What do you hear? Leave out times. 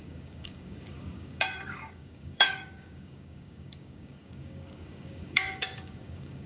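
Metal spoon clinking against a porcelain soup bowl: five light ringing clinks spread out, the last two close together, with a faint low hum between them.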